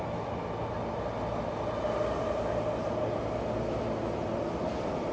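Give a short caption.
Tokyo subway train running between stations, heard from inside the carriage.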